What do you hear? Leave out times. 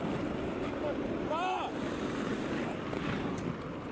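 Inline skate wheels rolling on concrete pavement with a steady rumble, broken by several sharp clacks of the skates striking the ground or ledge.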